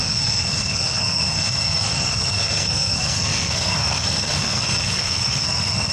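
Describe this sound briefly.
Steady outdoor drone: a constant high-pitched insect chorus, like cicadas, ringing on several fixed pitches over a continuous low rumble.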